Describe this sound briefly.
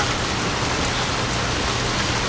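Steady rain falling on trees and foliage, an even hiss with scattered close drops ticking.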